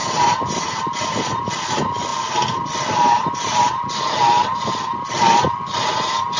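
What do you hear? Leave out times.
Wood lathe running with a steady whine that dips in pitch now and then, while a turning tool cuts the spinning wood with a hiss that breaks off in short, uneven gaps.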